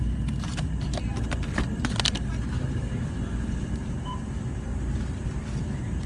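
Steady low hum of store ambience at a freezer case, with a quick run of plastic clicks and rattles about a second or two in as frozen-food packages are handled. A faint short beep sounds twice.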